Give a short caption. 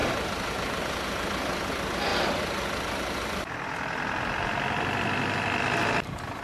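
Fire trucks' diesel engines running steadily at idle.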